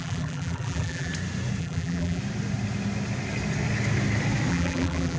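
Steady low hum of a vehicle engine running, a little louder about three and a half seconds in.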